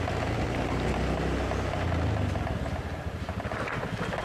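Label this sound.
motor scooter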